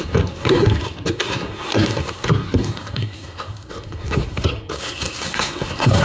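Handling noise from a cardboard box being opened by hand: a series of knocks and clicks as it is handled and its flaps are pulled open, then a plastic bag crinkling as it is tugged out near the end.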